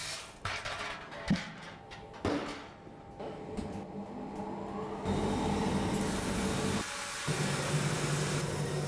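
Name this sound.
coffee roaster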